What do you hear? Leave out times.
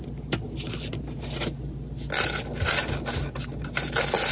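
A thin wire pick and small metal parts scraping and clicking against the diecast metal body of a Tillotson diaphragm fuel regulator as its valve and passages are probed by hand. The handling noises come in short scattered strokes.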